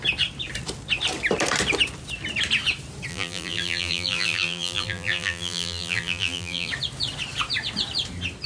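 A flock of three-week-old broiler and laying-breed chicks peeping: many short, high, falling peeps overlapping one another, with a brief louder noise about one and a half seconds in. The sound cuts off suddenly near the end.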